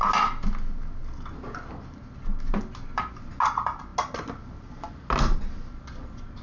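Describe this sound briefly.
Hands opening a cardboard box of hockey cards and handling the packs and cards inside.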